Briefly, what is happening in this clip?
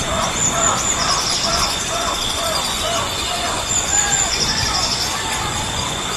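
Several birds calling over and over.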